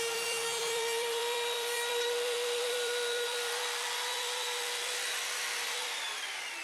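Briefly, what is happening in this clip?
Compact trim router with a flush-trim bit running at full speed, a steady high whine with cutting noise as it trims the edge of a cherry tabletop.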